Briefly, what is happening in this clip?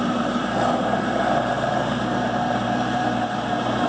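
Kubota B2650 compact tractor's three-cylinder diesel engine running steadily as the tractor plows and scrapes snow along the road.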